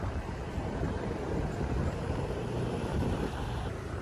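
Ride in the open back of a songthaew, a pickup truck converted to carry passengers: steady engine and road rumble, with wind buffeting the microphone.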